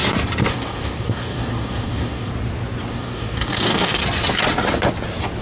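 Paper instruction sheet rustling and crinkling as it is unfolded and turned by hand. A few soft clicks come in the first second and a half, and a longer rustle follows a little under four seconds in.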